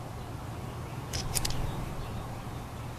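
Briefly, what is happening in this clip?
A few light clicks of small screws being handled and set into a Kawasaki Vulcan 500 carburetor.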